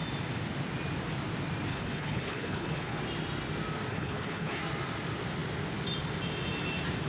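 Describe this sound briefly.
Busy city street traffic: motorbikes and cars running and moving slowly through a level crossing.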